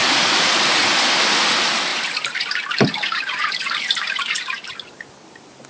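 Water dripping and trickling around a gliding canoe, over a steady hiss of moving water that fades after about two seconds. There is one sharp knock about three seconds in, and the drips thin out to faint ticks near the end.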